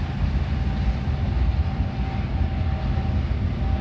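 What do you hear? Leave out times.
Loaded ore train rolling over a steel railbridge: the diesel engines of its distributed-power locomotives drone steadily over the rumble of wheels and cars.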